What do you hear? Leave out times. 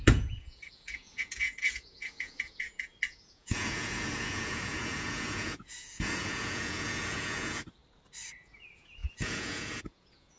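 Ball-peen hammer tapping thin sheet metal over a small bench anvil to fold it, in a run of quick metallic taps.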